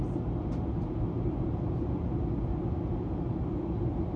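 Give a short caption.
Steady cabin noise inside a Boeing 737-800 in flight, heard from a forward seat: an even rush of airflow over the fuselage with the low drone of its engines.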